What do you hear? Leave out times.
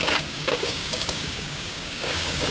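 Food sizzling in a pot over a fire while it is stirred with a wooden cooking stick: a steady sizzle with scattered scraping knocks against the pot.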